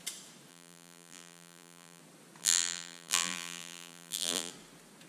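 Sharp metallic clicks and clanks of a torque wrench and socket on the cylinder head bolts, coming at irregular intervals. The two loudest ring briefly, a little past the middle, and a quick run of clicks follows about four seconds in.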